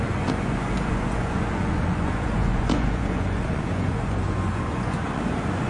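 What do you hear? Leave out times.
Steady background hiss with a low hum, and a few faint ticks as a ukulele string is handled and fed through the bridge.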